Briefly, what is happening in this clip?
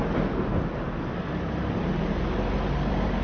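Street traffic.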